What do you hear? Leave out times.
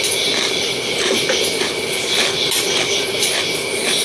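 A person chewing a thin, crisp chocolate cookie: quiet, irregular crunches and mouth clicks, with a steady faint hum in the background.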